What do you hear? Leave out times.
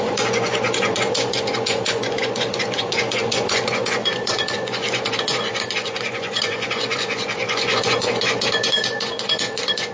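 Eggs being beaten in a bowl: a utensil clicking and scraping rapidly and unevenly against the bowl.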